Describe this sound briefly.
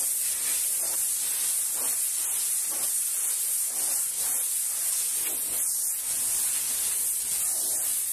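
High-pressure washer jet spraying a truck's side panels and front wheel: a loud, steady hiss of water hitting metal, rubber and wet ground.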